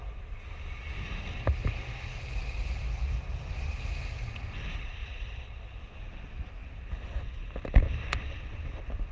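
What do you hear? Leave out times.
Wind rushing over an action camera's microphone in paraglider flight: a steady low buffeting rumble that swells and eases, with a few sharp knocks.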